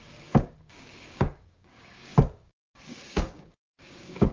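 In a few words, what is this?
knocking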